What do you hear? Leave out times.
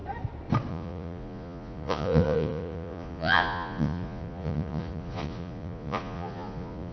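A badminton doubles rally.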